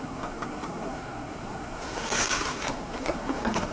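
Epson 005 ink bottle standing upside down in the Epson M2170's ink-tank filling port, emptying into the tank: faint, irregular small ticks and clicks, with a sharper click about two seconds in.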